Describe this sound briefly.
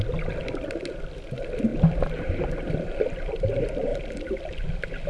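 Muffled water sloshing and bubbling, picked up by a camera held underwater while snorkeling, with scattered faint clicks.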